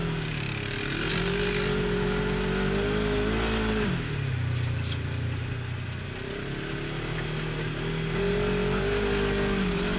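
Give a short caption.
Polaris RZR side-by-side engine revving up and easing off again and again while driving over a rough dirt trail.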